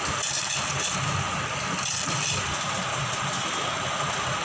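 Peeled, hollowed parwal (pointed gourd) dropped into a steel pot of water, giving short splashes about half a second in and again about two seconds in, over a steady low hum.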